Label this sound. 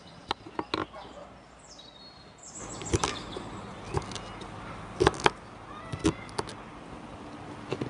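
knocking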